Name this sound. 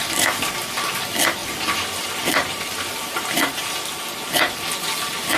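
knife chopping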